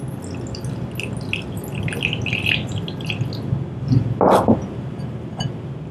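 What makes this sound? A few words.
pouring water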